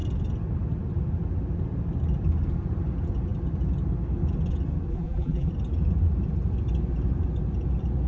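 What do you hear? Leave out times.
Steady low rumble of a vehicle driving at road speed, heard from inside the cabin: engine and tyre noise.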